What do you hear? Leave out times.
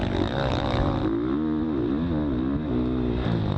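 Motocross bike engine heard on board, close to the microphone, revving up and falling back over and over as the bike is ridden around a dirt track.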